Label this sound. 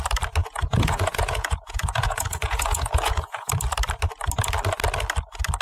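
computer keyboard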